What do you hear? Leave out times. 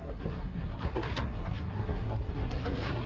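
A small fishing boat's motor running steadily at low revs, a constant low hum, with wind buffeting the microphone.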